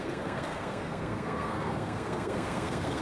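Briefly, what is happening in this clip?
Shallow ocean surf washing and foaming in, with wind buffeting the microphone.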